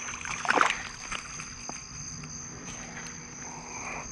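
Insect chorus trilling steadily at a high pitch, with a short burst of rustling and knocks about a second in.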